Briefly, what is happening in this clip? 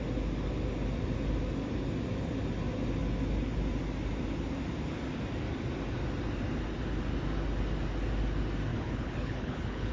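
Steady drone of industrial machinery: an even rushing noise with a faint constant hum, unchanging throughout.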